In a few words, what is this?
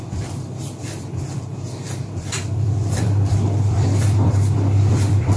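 kneading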